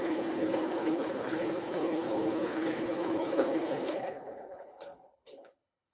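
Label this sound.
drill press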